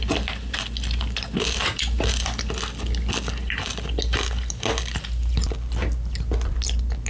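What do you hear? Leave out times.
Crunching and chewing of candy-coated macarons on sticks: the thin hard sugar-syrup tanghulu shell cracks between the teeth in dense sharp crackles.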